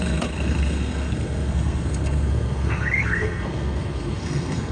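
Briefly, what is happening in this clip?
Steady rumble of road traffic, with a few sharp metallic clinks of a steel ladle against steel bowls.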